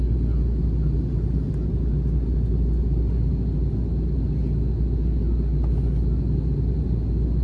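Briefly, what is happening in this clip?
Airbus A321 cabin noise during descent: a steady low rumble of airflow and engines with a faint thin high tone.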